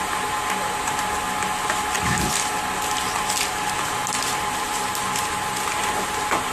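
Cardboard phone box and its paper inserts being handled: scattered light taps and clicks and a soft low thump about two seconds in, over a steady hiss with a faint hum.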